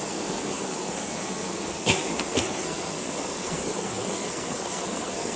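Butane jet torch lighter hissing steadily as its flame is held to the slits of a Swedish fire log. Two sharp clicks come about half a second apart a little past halfway.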